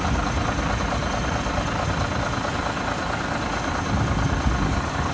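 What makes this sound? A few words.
truck engine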